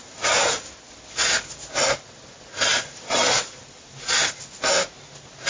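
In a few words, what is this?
breathing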